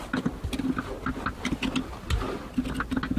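Flat screwdriver tip scraping and clicking against the notched steel bottom-bracket cup as it is worked round: a faint, irregular run of small metal clicks and gritty scrapes, with one sharper click about two-thirds of the way through. Sand in the thread makes the cup bind.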